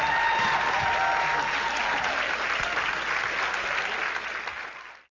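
Audience applauding at the end of a live fiddle tune, with the last notes of the band dying away at the start. The applause fades and then cuts off abruptly about four and a half seconds in.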